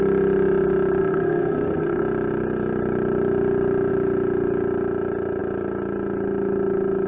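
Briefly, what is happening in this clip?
Electric rotor-and-stator civil defence siren sounding one steady howl.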